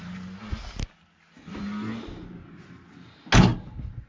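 Rear cargo door of a van being shut: handling and scraping sounds, a sharp knock about a second in, and a loud slam near the end.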